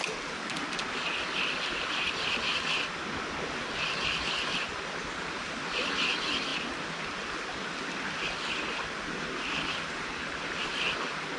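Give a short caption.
Small mountain stream running over rocks: a steady rush of water.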